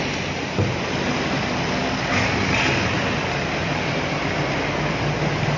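Long-tail boat engine running steadily under way, with wind and water noise over it and a brief louder rush of noise about two and a half seconds in.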